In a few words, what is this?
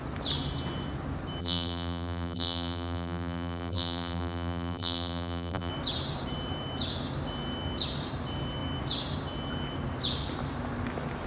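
footsteps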